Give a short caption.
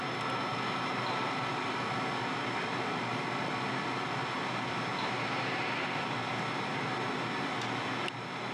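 Steady mechanical whirring with a hiss.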